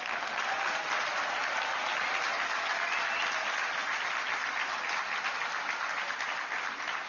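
An audience applauding: a dense, loud round of many hands clapping that holds steady throughout.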